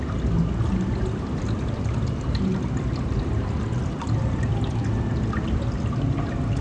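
Water pouring and trickling steadily into a shallow aquarium touch-pool tank, with a few faint ticks over it.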